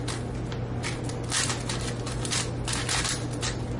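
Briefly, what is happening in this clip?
A 5x5 speed cube being turned fast by hand: rapid plastic clicking of its layers, in runs of turns broken by short pauses.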